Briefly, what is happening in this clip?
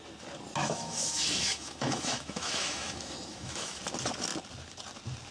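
Handling noise from a Diesel business bag's woven shoulder strap being turned in cotton-gloved hands: fabric rustling in bursts, with a few sharp clicks of its plastic snap hook and buckle.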